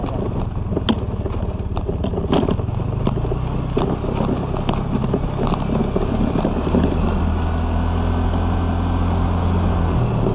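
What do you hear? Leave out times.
Honda Vario 125 scooter's single-cylinder engine running at riding speed, its note stepping up and down several times. Sharp knocks and rattles come at intervals as it rides over a badly broken village road.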